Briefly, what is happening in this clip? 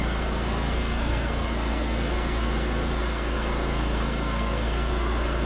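Wood-Mizer LT40 portable band sawmill running under load, its engine and band blade cutting through a pine log with a steady, dense noise.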